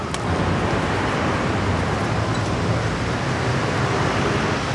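Busy city street ambience: a steady rush of traffic noise, a little louder from about half a second in.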